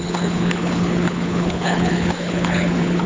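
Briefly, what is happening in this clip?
Ping-pong ball clicking irregularly off a bare plywood board and paddles in a gymnasium, with children's voices in the background and a steady low hum.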